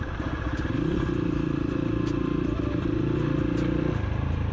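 Motorcycle engine running while the bike is ridden over a rough dirt road. The engine note eases off right at the start and again about four seconds in, then picks back up, with scattered faint clicks throughout.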